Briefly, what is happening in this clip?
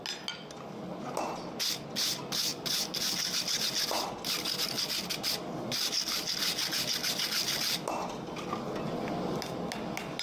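Hand hammer striking hot iron stock on an anvil in quick runs of blows.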